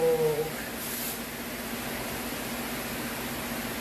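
A short drawn-out voiced sound, falling slightly in pitch, in the first second, over a steady low hum.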